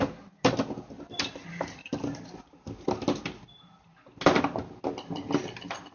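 Plastic knocks and rattles of golf balls and the hard plastic putting-mat base as a kitten paws and bats at them, a string of irregular sharp clacks with a few louder hits.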